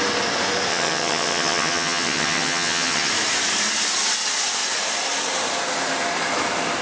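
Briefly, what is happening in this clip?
Class 180 diesel-hydraulic multiple unit pulling away under power: its underfloor Cummins diesel engines work hard.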